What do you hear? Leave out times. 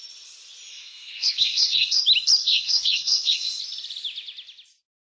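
Songbird singing: quick, high chirping trills.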